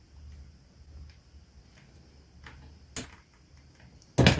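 Desoldering a swollen electrolytic capacitor from a monitor's power-supply board with a soldering iron: a few faint ticks from the iron and the part, then a louder click near the end as the capacitor comes free of its melted solder.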